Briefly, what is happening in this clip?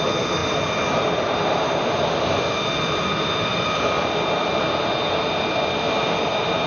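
Lockheed Martin F-35B Lightning II's Pratt & Whitney F135 turbofan idling.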